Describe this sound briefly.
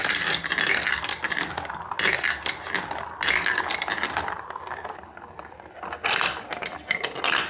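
Hard plastic balls rolling and clattering down a VTech plastic marble run's tracks.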